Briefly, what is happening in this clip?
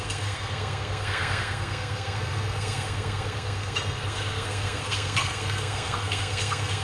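A steady low hum, with scattered clinks and knocks of dishes and utensils being handled at a kitchen counter.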